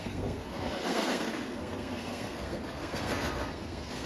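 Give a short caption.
Double-stack intermodal freight cars rolling past close by: steel wheels on rail rumbling steadily and clacking over rail joints.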